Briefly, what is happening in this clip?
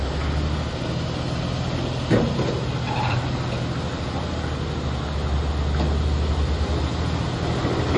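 Diesel engine of a MAN tractor unit labouring under the heavy load of a crawler crane on a lowboy trailer, swelling in repeated low surges as the truck struggles up a steep hairpin.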